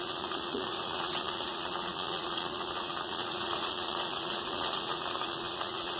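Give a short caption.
Okra and onion cooking in an aluminium pot on the stove.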